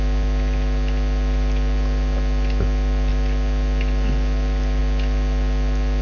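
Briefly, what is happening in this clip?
Steady electrical mains hum with a ladder of overtones, picked up by the recording microphone. A few sharp clicks, some in quick pairs, come from keys being struck as numbers are typed into the spreadsheet.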